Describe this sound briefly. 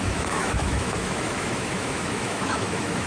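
A river flowing steadily.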